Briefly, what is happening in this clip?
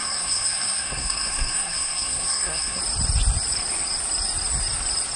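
Insects singing in the summer grass: a steady high drone at two pitches, with a few low rumbles and a couple of faint clicks.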